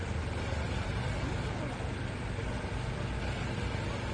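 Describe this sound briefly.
Steady low engine drone with indistinct voices of people milling about.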